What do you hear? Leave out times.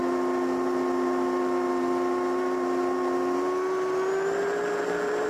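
Onboard sound of an E-flite Piper Cherokee RC plane's brushless electric motor and propeller running on a 4S battery: a steady whine with several tones.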